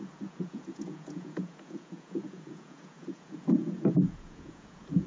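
Irregular dull knocks and taps, several a second, with a louder cluster about four seconds in and another just after five seconds: a great tit pecking at a plastic tube seed feeder.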